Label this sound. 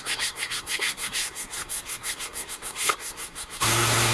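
sanding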